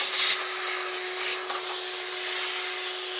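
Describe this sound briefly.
Vacuum cleaner switched on.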